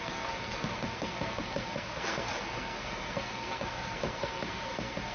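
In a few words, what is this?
tapping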